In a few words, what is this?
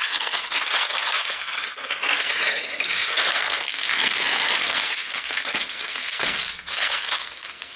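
plastic bag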